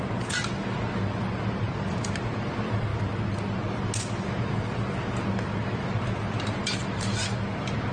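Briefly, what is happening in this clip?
Handheld laser welder at work on thin metal sheet: a steady low machine hum throughout, with scattered clicks and taps.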